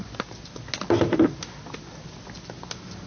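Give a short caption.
Hands working tortilla dough on a floured wooden table.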